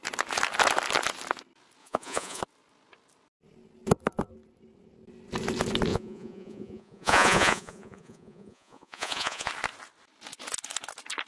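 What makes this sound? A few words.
car tyre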